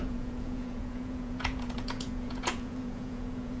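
Three light clicks of a computer keyboard and mouse, about half a second apart, as a Command-click is made, over a steady low electrical hum.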